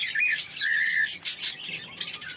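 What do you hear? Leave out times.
Cockatiels chirping in a steady stream of short, high calls.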